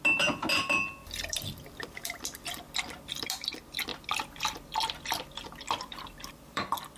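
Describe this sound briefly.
Glassware clinking and tapping on a countertop.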